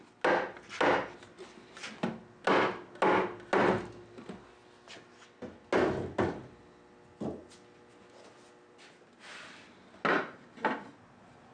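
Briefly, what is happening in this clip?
Hammer blows on the wooden frame of a teak Hans Wegner W2 chair, knocking at its glued joints to work them loose so the chair can be taken apart and re-glued. The sharp knocks come in short runs of two or three.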